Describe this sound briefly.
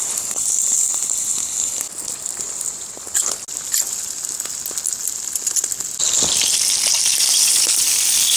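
Food frying and sizzling over a campfire, with sharp pops and crackles throughout.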